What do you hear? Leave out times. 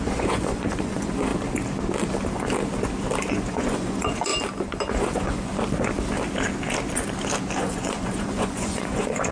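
Close-up eating sounds of cold ramen noodles being slurped and chewed.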